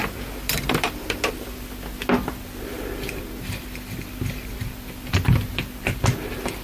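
Shaded-pole fan motor humming on mains power, cut off suddenly a moment in; then scattered light clicks and taps from a hand on the motor and its shaft, one sharp click the loudest. The motor does not run properly, which the owner puts down to a bad sleeve bearing.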